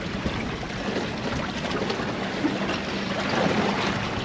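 Choppy seawater sloshing and lapping against a kayak, an even watery wash with no pauses.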